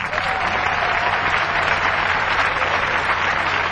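Studio audience applauding. The clapping starts abruptly and holds steady.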